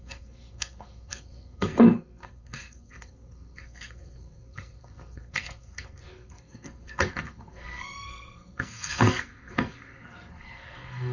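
Hands pressing and patting shortcrust dough into a metal removable-bottom tart pan: scattered soft taps and knocks of fingers and pan, the loudest about one and a half seconds in. A brief squeak and a rustle come near the middle.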